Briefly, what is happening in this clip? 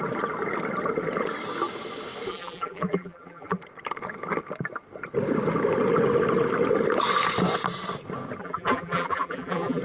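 Scuba diver breathing through a regulator underwater.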